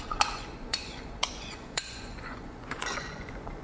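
Ice cubes and glassware clinking: about half a dozen sharp, separate clinks, with a small cluster about three seconds in, as iced latte is poured over ice in a tall glass and the glasses and a glass measuring jug are handled on a counter.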